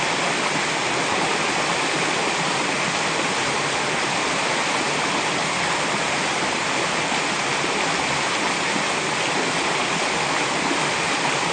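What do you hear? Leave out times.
River water rushing, a steady even noise with no breaks.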